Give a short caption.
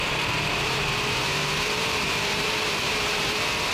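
Race car engine heard loud from inside the cockpit at racing speed, its revs rising and falling again and again as the car goes around the oval.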